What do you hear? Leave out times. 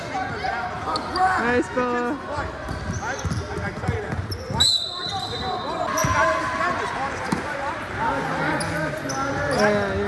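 Basketball game on a hardwood gym floor: the ball bouncing as it is dribbled, with short knocks and footfalls, over indistinct shouting from players and onlookers.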